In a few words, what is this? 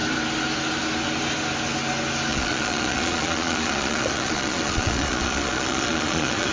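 machine hum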